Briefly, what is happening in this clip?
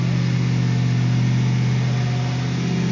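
Off-road 4x4 truck's engine held at steady revs under load as it claws through a deep mud rut on a taut winch line.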